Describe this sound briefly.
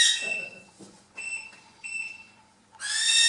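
Barn owl screeching.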